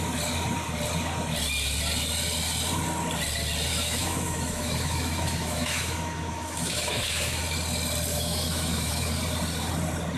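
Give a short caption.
Timberjack forestry harvester's diesel engine running steadily.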